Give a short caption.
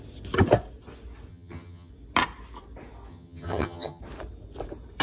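Metal spoon clinking and scraping against a rice cooker's metal inner pot while stirring cooked freekeh, with several irregular sharp knocks.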